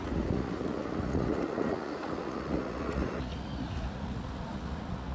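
Wind buffeting the microphone over a steady outdoor background of vehicle noise, uneven and gusty at first. About three and a half seconds in it changes abruptly to a steadier, duller background.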